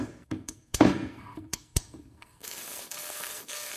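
Sharp metal clicks and knocks of hand tools and parts being handled on a bare aluminium engine block, then a steady hiss from a little past the middle, with a brief break.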